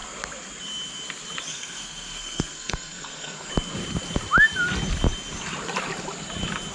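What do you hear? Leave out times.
Hands threading a grub bait onto a fishing hook close to the microphone: small scattered clicks, knocks and handling bumps, with a faint steady insect drone.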